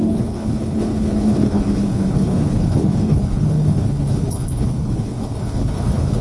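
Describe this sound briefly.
2014 Volkswagen Golf VII R's turbocharged 2.0-litre four-cylinder engine heard from inside the cabin while being driven hard, its pitch climbing under throttle and dropping again several times as the driver lifts and brakes for corners.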